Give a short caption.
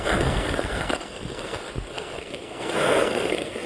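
Skis sliding and carving on groomed snow, a rushing noise that swells and fades with each turn, heard from a camera on the skier's head.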